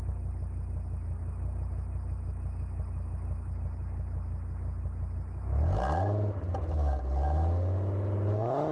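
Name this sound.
car exhaust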